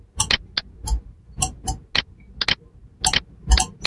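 Computer mouse button clicking, about a dozen short clicks at irregular intervals, some in quick pairs. The clicks are quiet.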